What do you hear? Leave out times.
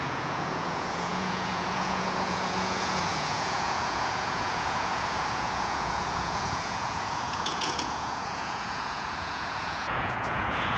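Steady city road traffic: a constant wash of passing cars.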